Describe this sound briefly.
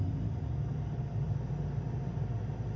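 Display refrigerator's hermetic compressor running with a steady low hum, started with the manual cold control bypassed. That it runs this way shows the cold control (thermostat) is the faulty part.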